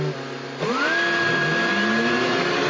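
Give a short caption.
Backhoe loader's diesel engine running while driving, its pitch dipping and climbing back several times as the throttle is eased off and opened again.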